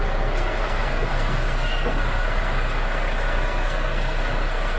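Heavy diesel engine running steadily with a low, even rumble.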